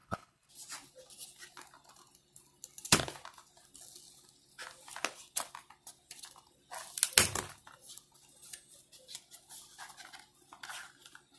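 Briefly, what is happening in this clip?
Hands handling wireless earphone packaging: irregular clicks, scrapes and rustles as the earbuds and cable are pulled out of the cardboard tray, with a few sharper knocks.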